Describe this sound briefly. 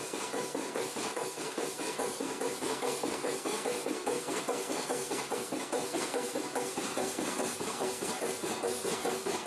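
Kromhout 2H3 marine diesel engine running steadily, heard close up in the engine room as a fast, even mechanical knocking.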